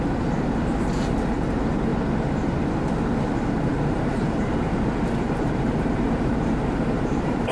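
Mercedes-Benz OC500LE city bus idling, heard inside the passenger cabin: a steady low engine rumble. A single short, sharp noise stands out near the end.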